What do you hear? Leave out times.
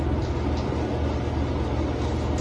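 Steady low room hum, with a few faint soft clicks.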